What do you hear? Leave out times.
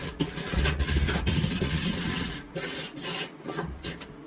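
Steel tube frame being handled on a workbench.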